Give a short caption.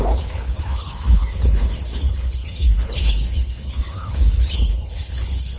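Birds chirping now and then over a steady low rumble of outdoor background noise.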